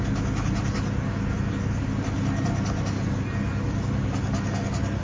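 Scratching off the coating of a lottery scratch card: runs of quick, short scraping strokes.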